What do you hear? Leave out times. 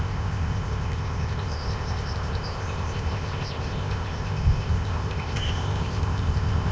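Narrowboat's diesel engine running steadily at cruising speed, a constant low hum with several even tones.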